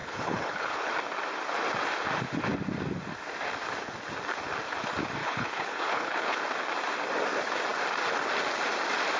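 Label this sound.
skis on snow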